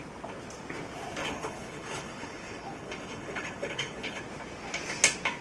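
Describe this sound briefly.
Scattered light metallic clicks and taps from parts of a benchtop drill press being handled and tightened during assembly at the cast base, coming at irregular intervals.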